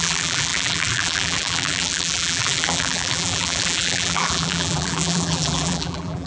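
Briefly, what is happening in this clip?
Fresh curry leaves dropped into hot oil.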